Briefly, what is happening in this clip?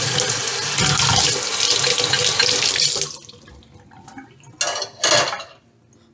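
Washing dishes at a kitchen sink.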